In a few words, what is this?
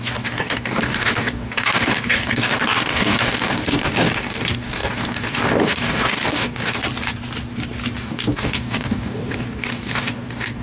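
paper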